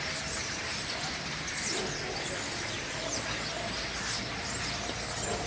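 A large flock of common starlings perched in a tree, many birds chattering, chirping and whistling over one another in a continuous din. It is a flock gathering for its autumn migration.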